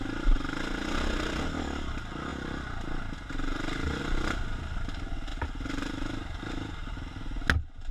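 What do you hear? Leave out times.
KTM 350 dirt bike's single-cylinder four-stroke engine being ridden, revving up and down with a couple of sharp knocks and brief throttle cuts.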